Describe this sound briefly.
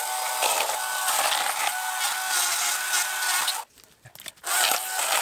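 Oregon battery chainsaw cutting through dead branches with a steady electric whine, in several bursts with short pauses.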